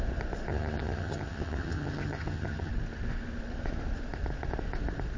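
Small, irregular clicks and taps of needle-nose pliers working a sabiki hook out of a needlefish's mouth, over a steady low rumble.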